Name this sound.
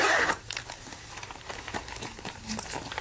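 zipper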